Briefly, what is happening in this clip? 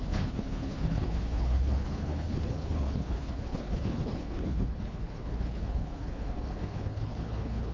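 Road traffic on a city street, a steady low rumble of passing cars.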